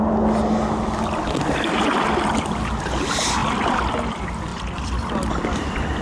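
Water splashing and sloshing around an inflatable kayak, with a few light knocks.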